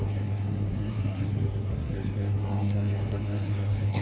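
Passenger ferry's engine running at cruising speed, a steady low drone.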